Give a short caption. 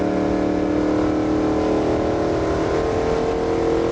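Stock car's V8 engine running hard at high revs, heard from inside the cockpit.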